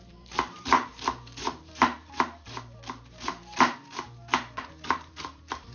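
Kitchen knife shredding cabbage on a wooden chopping board, the blade striking the board in an even rhythm of about three cuts a second after a short pause at the start.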